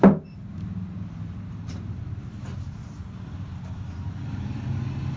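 A steady low hum runs under cloth being shifted and folded on a sewing table. One sharp thump, the loudest sound, comes just after the start.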